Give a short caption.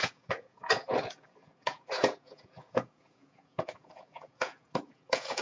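Gloved hands opening a trading-card box and pulling out its packs: cardboard and wrapping rustling, crinkling and tearing in short, separate bursts.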